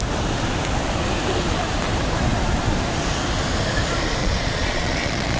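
Steady rush of a large waterfall in full flow, heard close to the drop, with a strong low rumble beneath it.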